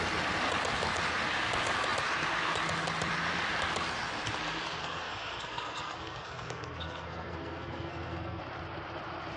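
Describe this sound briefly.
OO gauge model trains running on the layout: wheels clicking and rattling over the track joints, with a motor hum.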